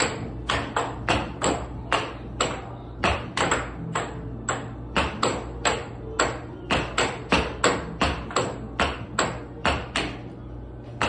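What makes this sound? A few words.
air hockey puck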